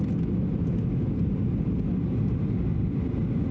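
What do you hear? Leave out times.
Steady cabin noise of a Boeing 737-800 airliner on final approach: an even, deep rumble of engines and airflow, without change.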